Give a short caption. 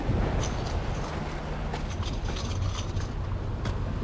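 Steady low rumble of wind on the microphone and sea, with a few scattered sharp clicks and taps.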